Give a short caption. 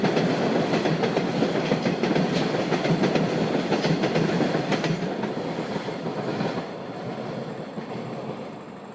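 Freight train of tank wagons hauled by a JNR Class EF65 electric locomotive rolling past, its wheels clicking regularly over the rail joints.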